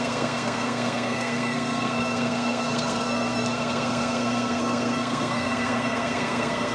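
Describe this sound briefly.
Precision Matthews metal lathe running steadily with a constant hum while single-point cutting a left-hand Acme thread on a lead screw under flood coolant, taking light finishing passes.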